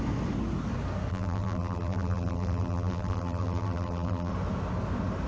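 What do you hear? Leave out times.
Steady road noise heard from inside a car travelling at highway speed: tyre and wind noise over a low engine hum.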